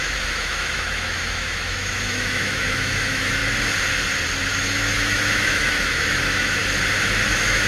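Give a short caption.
Arctic Cat XF 1100 Turbo snowmobile's turbocharged three-cylinder four-stroke engine running along a trail.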